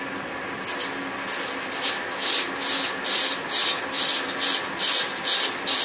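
Vintage early-1900s A.J. Jordan straight razor (Friday's blade of a seven-day set) scraping through lathered beard stubble in short, rapid strokes. The strokes begin about half a second in, about a dozen at two to three a second.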